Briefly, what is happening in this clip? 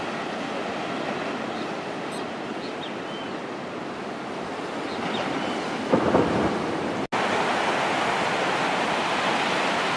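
Ocean surf breaking on a sandy beach: a steady rushing wash of waves.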